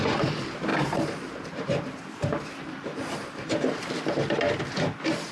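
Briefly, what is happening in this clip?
Sheet-metal case of a bench power supply being slid back together and handled: irregular scrapes, rubs and knocks.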